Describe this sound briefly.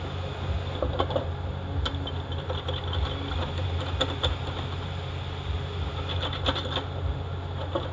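Steel drive chain and sprockets of a Ford CD4E transaxle clinking and rattling in irregular bursts as they are worked down into the aluminium case, over a steady low hum.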